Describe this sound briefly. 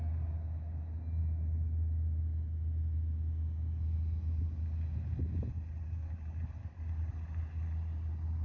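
City buses pulling away and driving past.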